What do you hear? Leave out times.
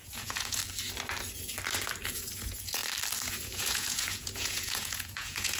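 Hands squeezing and crumbling powdery reformed gym chalk: a steady run of soft, irregular crunches and powdery crackling, with sharper crunches now and then as chunks break.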